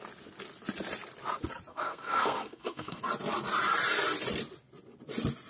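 Cardboard boxes being handled and shifted by hand: scraping and rubbing, loudest in the middle, with a few light knocks.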